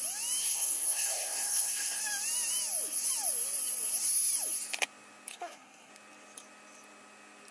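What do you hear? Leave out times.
Dremel rotary tool spinning at high speed with a small ball mill bit, grinding out the rod-tip eyelet to clear the old tip that would not melt out. The high whine dips and wavers in pitch as the bit bites.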